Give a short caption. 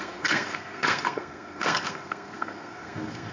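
Scattered sharp knocks and clacks of kitchen utensils and containers being handled while flour is added to the blended potatoes for halušky dough. There are about seven.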